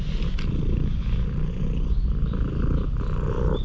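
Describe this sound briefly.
Domestic cat purring steadily while being petted, with scattered light clicks and rustles.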